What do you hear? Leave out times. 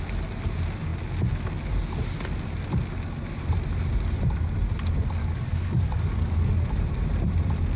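Steady low road rumble inside a moving car, with rain pattering irregularly on the roof and windscreen.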